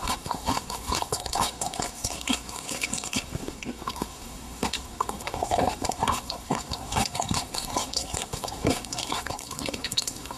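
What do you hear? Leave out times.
Close-miked ASMR biting and chewing of a wrench-shaped chocolate: irregular crisp snaps and crunches, with wet mouth sounds between bites.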